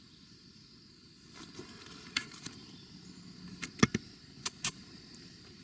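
Handling noise as the camera is picked up and moved: a run of sharp clicks and knocks with light rustling, loudest in a cluster of knocks about halfway through.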